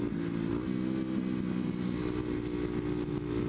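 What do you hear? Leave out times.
Kawasaki KLX250SF's single-cylinder four-stroke engine through a Muzzy aftermarket exhaust, running steadily at road speed with wind rush.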